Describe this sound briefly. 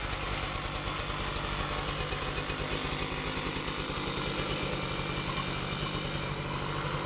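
Puch Maxi Luxe moped's two-stroke engine, fitted with a chambered expansion pipe, starting: a few faint clicks.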